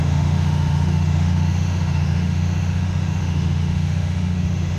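Diesel engine of a ten-wheel dump truck running steadily at low revs as the truck moves off slowly over a dirt track.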